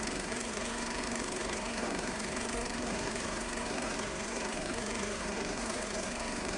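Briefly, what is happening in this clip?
Steady, unchanging machine hum with hiss, holding a few fixed tones throughout.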